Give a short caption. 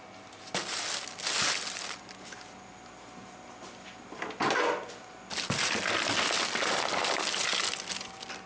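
Chocolate discs scooped out of a plastic bag and poured: a dry rattling clatter with plastic rustling, in several bursts.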